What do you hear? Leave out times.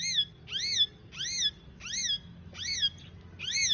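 Indian ringneck (rose-ringed) parakeet squawking over and over.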